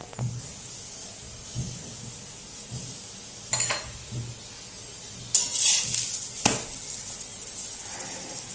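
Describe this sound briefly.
Stuffed paratha sizzling in oil on a hot iron tawa, a steady frying hiss.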